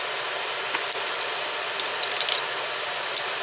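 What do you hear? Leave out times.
Hand wire brush scrubbing rust off small steel parts.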